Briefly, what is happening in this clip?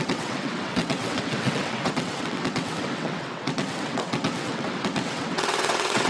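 Machine guns firing on a firing line: long, nearly unbroken bursts of automatic fire.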